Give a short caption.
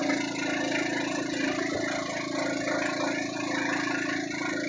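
Engine of a motorized outrigger boat running steadily under way, a constant hum over the rush of wind and water.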